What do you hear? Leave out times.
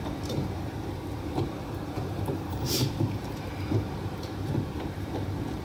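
Steady low background hum, with scattered sharp clicks and light rattles of plastic and metal as hands work at the bulb socket of a removed HID headlight housing.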